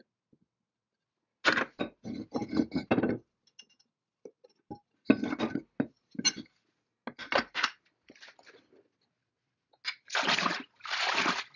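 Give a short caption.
Liquid splashing and sloshing in irregular bursts as a hand dips rusty cast-iron parts into a bucket of liquid.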